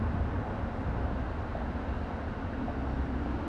Brussels, Merode at night.
Bruxelles, Mérode la nuit.